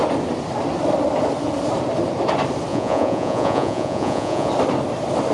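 Keihan electric train running across a steel truss bridge, heard from inside the front car: a steady rumble of wheels on rails with occasional clacks.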